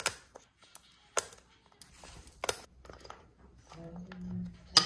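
Cockatoo's beak gnawing and cracking a wooden toy held in its foot: sharp irregular clicks and snaps, with a low steady hum for about a second near the end.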